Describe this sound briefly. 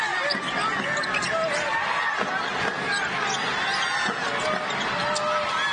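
Basketball arena game sound: a ball being dribbled on the hardwood court, a few separate bounces, over the steady chatter of a large crowd.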